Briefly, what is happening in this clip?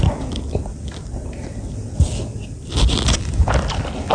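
Close-miked chewing of a mouthful of aloo paratha: soft, wet mouth sounds and small clicks.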